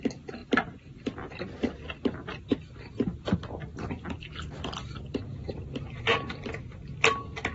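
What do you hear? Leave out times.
A person chewing and biting food.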